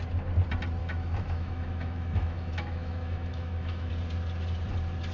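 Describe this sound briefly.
Komatsu 931.1 forest harvester's diesel engine running steadily with a deep, even hum, with scattered short knocks and clicks from the machine working.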